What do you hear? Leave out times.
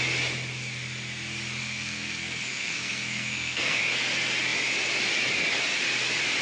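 High-pressure washer spraying steadily: a constant pump hum under a loud hiss of water.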